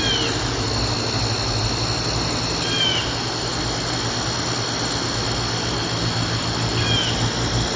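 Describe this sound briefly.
Insects singing in a steady, high-pitched drone.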